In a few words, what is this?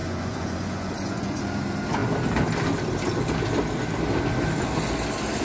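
wheel loader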